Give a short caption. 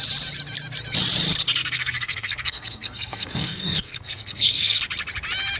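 A noisy chorus of many kinds of small songbirds chirping, trilling and calling over one another: a mixed bird-lure recording meant to draw in wild birds. Calls overlap densely, with rapid trills and quick up-and-down whistles, broken by a few short dips.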